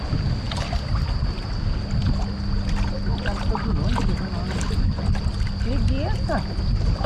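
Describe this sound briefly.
Water lapping and splashing against a bamboo raft drifting down a river, with wind rumbling on the microphone. A thin steady high tone runs underneath.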